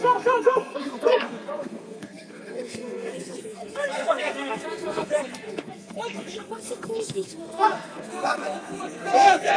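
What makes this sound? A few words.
voices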